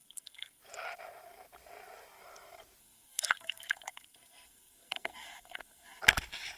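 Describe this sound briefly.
Water splashing and dripping as an underwater camera is lifted out of the lake beside a kayak, with a rush of water early on and scattered knocks and clicks of it being handled.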